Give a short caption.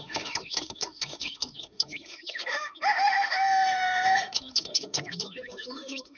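Grey francolin chicks peeping and chirping in quick, overlapping short calls as they scuffle.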